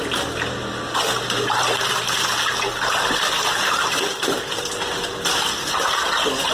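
Water splashing and sloshing in irregular surges as a hand net is swept through a shallow fish tank.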